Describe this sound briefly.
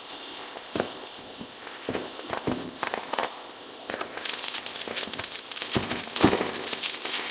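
Ground fountain fireworks burning.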